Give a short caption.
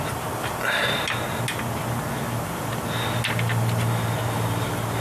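Scattered light metallic clicks and taps of a hand tool on the bolts of a 45RFE automatic transmission's valve body as they are tightened.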